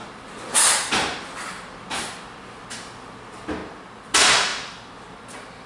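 A string of sudden sharp bangs and thumps, each dying away quickly, the two loudest about a second in and just past four seconds, with lighter knocks between.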